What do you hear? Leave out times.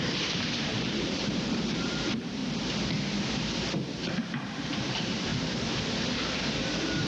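Audience applauding.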